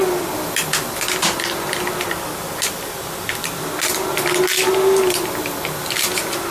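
Silicone spatula spreading and scraping chocolate sponge batter across a parchment-lined baking tray, with scattered light clicks and taps against the tray and paper. A faint tone rises and falls twice in the background.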